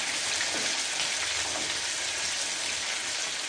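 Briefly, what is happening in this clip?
Chicken pieces pan-frying in hot oil in a frying pan, a steady sizzle.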